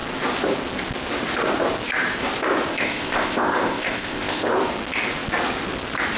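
Pages of a book being turned by hand: a series of short, irregular paper rustles and soft clicks over a steady background hiss.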